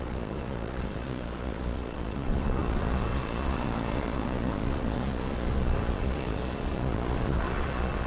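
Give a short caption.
Street noise heard from a moving bicycle in city traffic: a steady low rumble of wind on the microphone with traffic around.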